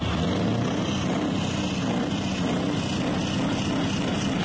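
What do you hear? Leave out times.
Diesel engine of a blue Scania R-series truck running steadily at its side-exit exhaust pipe, a deep, even exhaust note.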